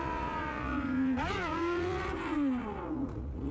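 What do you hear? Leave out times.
Honda Hornet 600's inline-four engine running through a stainless steel exhaust under hard riding.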